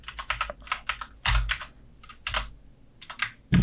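Typing on a computer keyboard: irregular runs of quick, faint key clicks.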